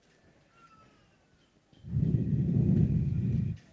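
A person's loud, rough, low groan lasting almost two seconds, starting about halfway through after a quiet stretch.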